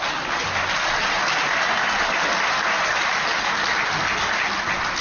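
Audience applauding, swelling over the first couple of seconds and then slowly easing off.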